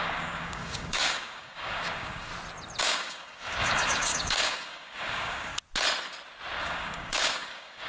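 Six single handgun shots fired at a slow, steady pace, about one and a half seconds apart, each a sharp crack with a short tail.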